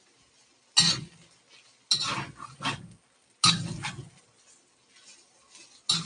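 A wok spatula scraping and knocking against a cast iron wok as rice is stirred and turned in it: about six sharp strokes, unevenly spaced, with quiet gaps between.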